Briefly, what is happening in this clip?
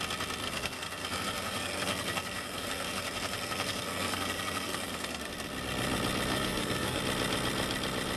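A click from the bench supply's power switch.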